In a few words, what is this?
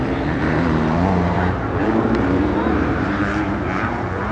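dirt bike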